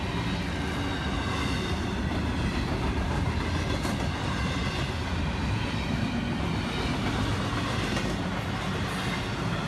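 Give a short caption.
Double-stack intermodal well cars of a freight train rolling past, steel wheels running on the rails. The noise is steady.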